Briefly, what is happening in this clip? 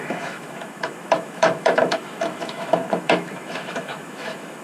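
Irregular small clicks and taps as power-supply cables and their plastic connectors are handled, routed and plugged inside a steel PC case.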